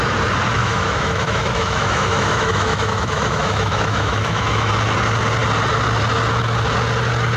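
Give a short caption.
Steady roar of road traffic and idling jet engines, with a constant whine.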